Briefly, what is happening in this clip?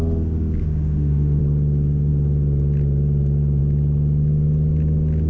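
Honda Civic Nouva's four-cylinder engine pulling in first gear up a steep climb, heard inside the cabin.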